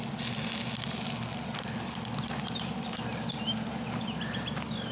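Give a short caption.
Pork loin sizzling on a charcoal kettle grill, with scattered sharp pops and crackles from the meat and hot coals.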